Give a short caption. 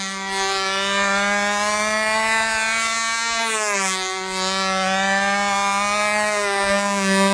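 Control-line model airplane's two-stroke glow engine running at high revs in flight: a steady buzzing whine that sags and rises in pitch a few times as the plane circles and manoeuvres.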